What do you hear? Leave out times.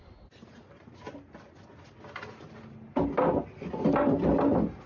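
Plywood panels of a Murphy bed frame knocking and scraping against the cabinet as they are handled and set in place.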